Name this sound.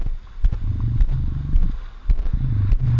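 wading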